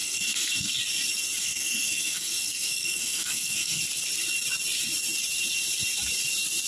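Squid, shrimp and beef sizzling on a hot griddle pan over a camping gas stove, a steady hiss, with a few faint clicks of metal tongs against the pan.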